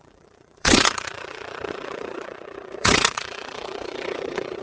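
Hunting shotgun fired twice at a duck, about two seconds apart. Each shot is followed by a trailing echo.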